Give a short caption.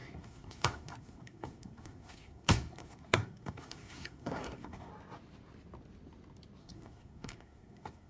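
Scattered plastic clicks, taps and knocks from handling a Sony Vaio laptop: the new keyboard pressed down into its seat and the machine turned over onto its lid, with short stretches of rustling.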